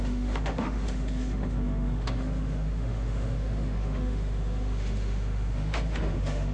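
Excavator's diesel engine running steadily under hydraulic load, with sharp cracks and knocks of sticks and mud breaking as the bucket digs into a beaver dam, once about half a second in and again around five and a half seconds in.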